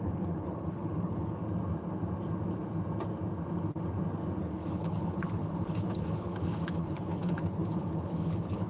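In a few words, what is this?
car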